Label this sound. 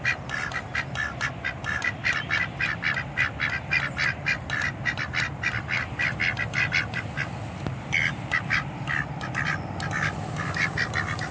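duck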